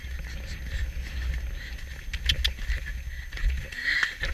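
Wind rumbling on the microphone of a camera worn by a rider on a horse moving at pace, with a few sharp clicks and knocks about halfway through.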